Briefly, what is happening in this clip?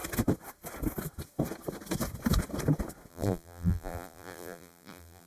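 Unboxing handling noise: an emptied cardboard box being gripped and shifted aside, with rustling and several soft knocks and thumps.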